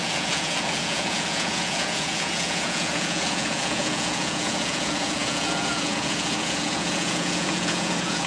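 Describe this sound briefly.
Commercial masala (spice) grinding mill running steadily under load while dry seeds are fed into it: a steady mechanical hum over a rushing grinding noise.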